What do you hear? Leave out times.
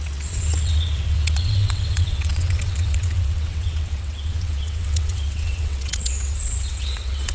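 Low rumble on the microphone with faint, scattered bird chirps and a few small clicks.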